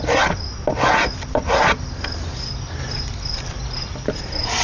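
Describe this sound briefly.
Hand plane shaving a spruce oar shaft, knocking the corners off the eight-sided shaft to round it.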